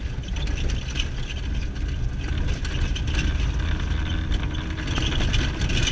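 Car driving on an unsealed gravel road, heard from inside the cabin: a steady low engine and tyre rumble with a gritty hiss of tyres on gravel that grows a little louder near the end.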